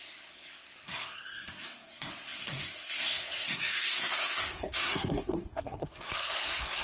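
Paper bag and aluminium foil rustling and crinkling as they are handled, with sharp crackles, loudest about five seconds in.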